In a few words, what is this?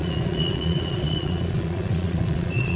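engine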